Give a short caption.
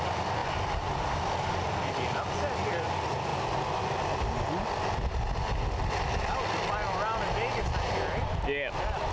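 Supercharged drag-race engines idling loudly and steadily at the starting line; neither car launches.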